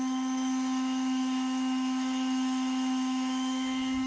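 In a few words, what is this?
orbital sander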